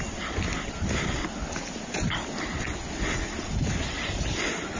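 Footsteps on a wet gravel road: quiet, irregular crunches and thumps, with a couple of sharper clicks about two seconds in.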